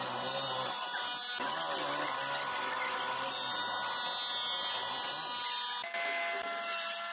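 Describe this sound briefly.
Corded electric drill with a Forstner-type bit boring into a thick pine disc.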